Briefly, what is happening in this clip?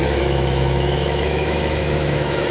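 Diesel engine of a Challenger MT765C rubber-tracked tractor running steadily under load while pushing silage. Its pitch rises and falls briefly a couple of times.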